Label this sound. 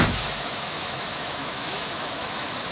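knock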